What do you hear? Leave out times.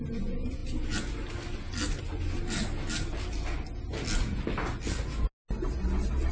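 Hand trigger spray bottle misting water.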